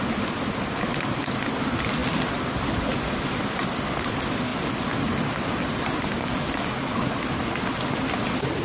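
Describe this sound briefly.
Minced meat, potato and onion filling sizzling in oil in a metal frying pan over a wood fire, stirred with a wooden spoon.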